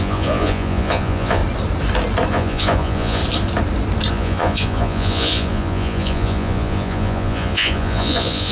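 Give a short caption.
Close-up mukbang eating sounds: scattered wet clicks and smacks of chewing and mouth noises, over a low steady hum.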